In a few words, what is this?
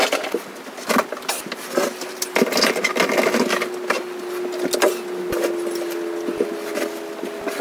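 gear handling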